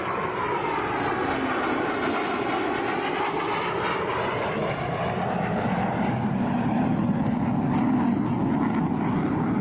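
An F-15 Eagle fighter's twin turbofan engines, loud and continuous as the jet flies past in a hard, high-g turn. The pitch sweeps down over the first few seconds and then shifts again, and the noise swells a little past the middle.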